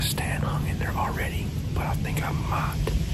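A man whispering to the camera in short phrases.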